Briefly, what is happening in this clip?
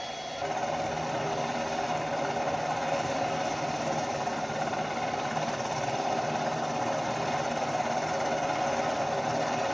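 Helicopter engine and rotor noise heard from inside the cabin, played back over room speakers: a steady mechanical drone.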